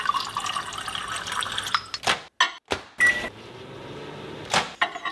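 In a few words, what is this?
kitchen sounds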